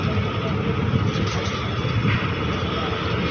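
Indian Railways passenger coach running slowly on the track: a steady low rumble of wheels and running gear, heard from the coach doorway, with faint passenger voices in the background.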